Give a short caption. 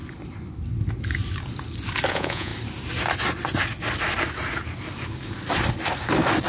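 A soapy sponge being dipped in a bucket of water and scrubbed and squeezed against a scooter's underside: irregular wet squishing and sloshing.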